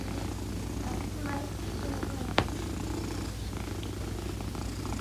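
Tabby cat purring faintly and steadily while its chin and cheek are rubbed, a sign of contentment. A single sharp click about two and a half seconds in.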